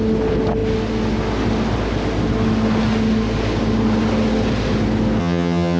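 Motorboat running at speed with a steady engine tone, water rushing and spraying off the hull, and wind buffeting the microphone.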